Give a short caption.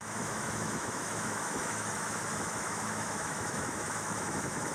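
A steady rushing noise over the low, even hum of a sailboat's engine as the boat motors along.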